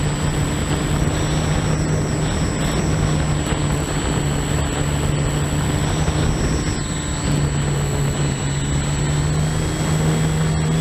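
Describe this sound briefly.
Brushless electric motor and propeller of a Parkzone S.E.5a model biplane heard from an onboard camera: a steady buzz at part throttle with air rushing over the microphone.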